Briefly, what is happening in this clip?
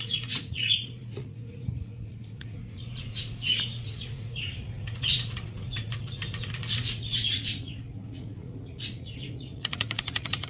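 Typing on an IBM Model M2 buckling-spring keyboard: bursts of sharp, clicky keystrokes, sometimes single keys and sometimes quick runs, with short pauses between, over a steady low hum.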